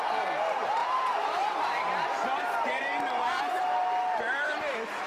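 Crowd in a large room clapping, with many voices talking and calling out over the applause.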